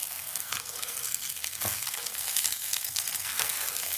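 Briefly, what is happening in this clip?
Salmon fillet sizzling as it pan-fries in a little oil in a nonstick frying pan.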